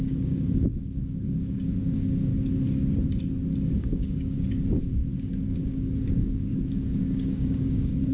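Steady low rumble under a constant hum, with a few faint light clicks, the clearest about a second in and about five seconds in.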